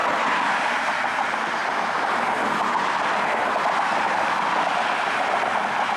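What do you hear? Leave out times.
Steady rushing road noise of traffic, including the engine and tyres of a fire truck pulling away.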